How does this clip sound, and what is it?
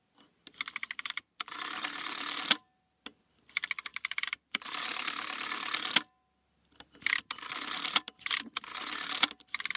old phone
telephone, scheibe, old, hang-up, ring, appliance, dial, telefon, technica